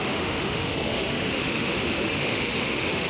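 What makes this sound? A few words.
flowing water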